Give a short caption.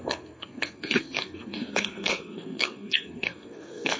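Raw basmati rice grains crunching between the teeth as they are chewed.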